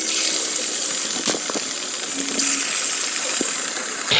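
Elephant foot yam (ol) fritter batter deep-frying in hot refined oil in a kadai, sizzling with a steady high hiss. One sharp click about one and a half seconds in.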